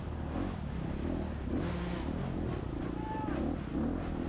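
Single-cylinder four-stroke dirt bike engine revving up and down repeatedly under hard off-road riding.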